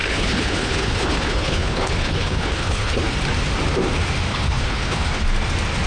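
Model freight train rolling along the layout's track: a steady rushing rumble of wheels on rail, with a few faint clicks.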